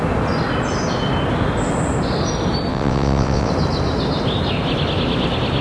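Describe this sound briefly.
Songbirds chirping on and off.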